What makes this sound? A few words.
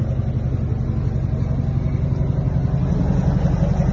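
diesel engine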